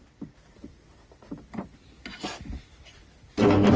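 Soft rubbing and small clicks as fabric is handled and fed under the presser foot, then about three and a half seconds in a Husqvarna Viking Amber Air S|600 coverstitch machine starts sewing with a steady running hum.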